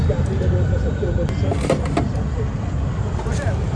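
Steady low rumble of background noise with faint voices in the first couple of seconds, and a sharp click about two seconds in, followed by a smaller one.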